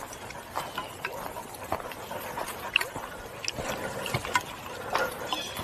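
Footsteps on a rocky, leaf-strewn dirt trail: irregular light crunches and clicks of a hiker walking.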